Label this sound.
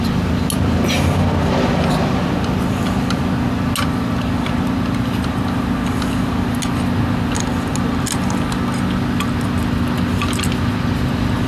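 toy truck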